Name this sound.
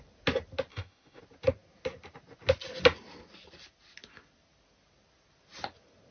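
ruler and pen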